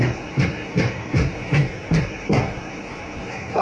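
Playing cards being dealt onto a hard floor, each landing with a light slap, about seven in a steady rhythm of two or three a second that stops about two and a half seconds in.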